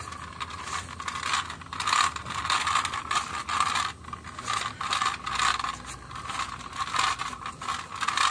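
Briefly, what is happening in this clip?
Plastic pull-along toy car dragged by its string across rough concrete, its plastic wheels and works giving a steady clicking, ratcheting rattle as it rolls.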